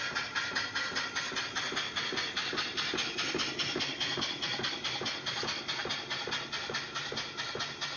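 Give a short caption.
Antique horizontal steam mill engine running steadily under steam: an even, rapid beat of exhaust puffs over a constant hiss of escaping steam.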